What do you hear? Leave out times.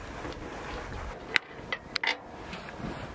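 Objects being handled: a dozen or so sharp knocks and clicks at irregular times over a steady background hiss.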